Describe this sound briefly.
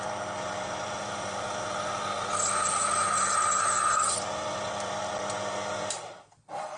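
Proxxon PD 250/e mini lathe running steadily while a twist drill bores into a brass puck.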